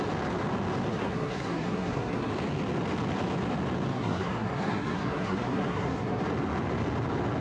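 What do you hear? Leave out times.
Rear-mounted Pratt & Whitney JT8D turbofans of a McDonnell Douglas MD-80-series jet running loud and close, a steady roar under a high whine.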